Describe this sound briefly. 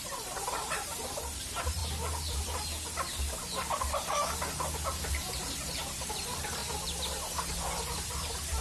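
A flock of free-range Indonesian village chickens (ayam kampung) clucking as they peck at the ground, many short calls overlapping.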